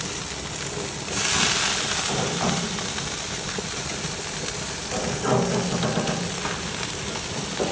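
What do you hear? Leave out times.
Salmon steaks sizzling on a gas grill's grates over open flame.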